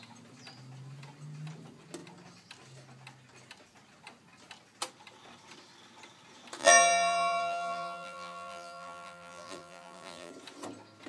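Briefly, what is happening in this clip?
31-day Korean pendulum wall clock striking: a single ringing strike for the half hour.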